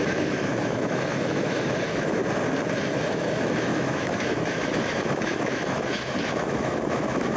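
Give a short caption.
Steady rushing road and wind noise of a moving car, mixed with the rumble of a slow freight train of tank wagons and container flat wagons rolling alongside.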